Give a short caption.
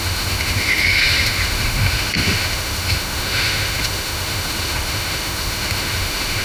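Water splashing and sloshing in short, irregular bursts around a kayak while a hooked redfish is fought on a bent spinning rod.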